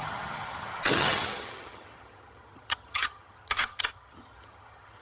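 A single rifle shot from a Ruger American Ranch bolt-action rifle in .350 Legend about a second in, its report dying away over about a second. About two seconds later the bolt is worked in five quick metallic clicks, ejecting the spent case and chambering the next round.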